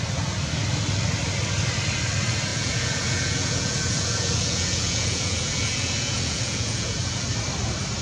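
Steady outdoor background noise: a low rumble under an even hiss, with no single event standing out.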